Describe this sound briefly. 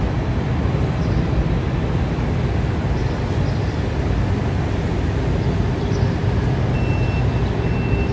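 Steady street traffic with low engine rumble.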